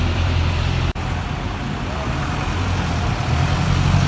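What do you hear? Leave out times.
Busy street traffic.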